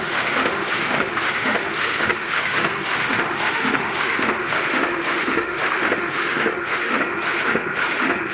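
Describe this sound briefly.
Heidelberg GTO 46 single-colour offset printing press running at speed.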